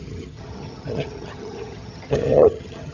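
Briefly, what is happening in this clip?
Steady high-pitched trilling of insects in the grass.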